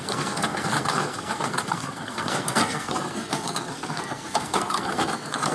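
Flat-bed sheet-metal handcart on small rubber-tyred wheels rattling as it is pulled along a bumpy dirt track, with many irregular knocks and clicks.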